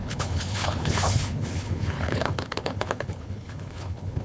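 Pages of a hardcover picture book being turned and handled: paper rustling and sliding about a second in, then a run of light clicks and taps, over a low steady hum.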